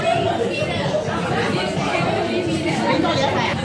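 Crowd chatter: many people talking at once in overlapping voices, with no single voice standing out.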